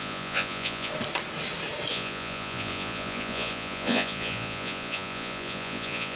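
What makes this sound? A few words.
animal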